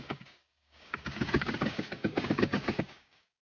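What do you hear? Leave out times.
Two hammers striking in quick, overlapping blows, fixing wooden shuttering battens to the top of a brick wall. The blows come in three runs separated by short breaks.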